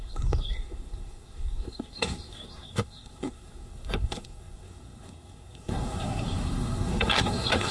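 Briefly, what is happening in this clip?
Hand-tool work on a scooter's plastic front panel: scattered clicks and knocks.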